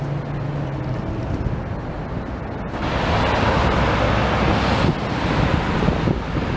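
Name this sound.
street traffic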